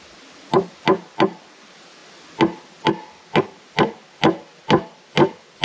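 Hammer blows nailing a frame of 2x6 lumber together: three quick blows, a short pause, then a steady run of about two blows a second.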